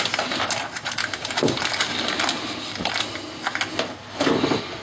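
Clear plastic bag crinkling in a rapid scatter of small crackles as it is wrapped over the open end of a power steering hose and fastened with a rubber band. A single dull knock about one and a half seconds in.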